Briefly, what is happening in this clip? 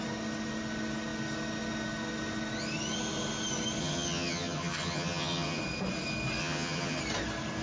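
Star Micronics SV-20 Swiss-type CNC lathe running: a steady hum under several motor whines that rise, hold and fall as the slides and tool blocks move, with a few sharp clunks along the way.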